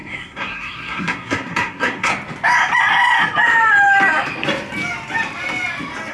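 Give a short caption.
Rooster crowing.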